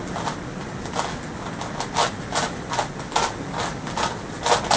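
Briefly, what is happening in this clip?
Plastic puzzle cube being turned by hand while it is scrambled.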